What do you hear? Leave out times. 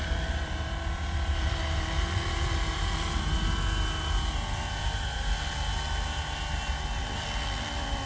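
Electric RC scale helicopter with a two-bladed main rotor in flight.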